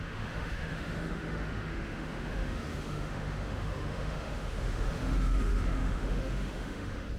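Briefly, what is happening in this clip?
Road traffic.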